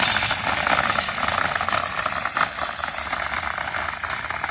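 Steady gritty crunching hiss of gravel on a dirt road, made up of many small ticks with no motor tone standing out.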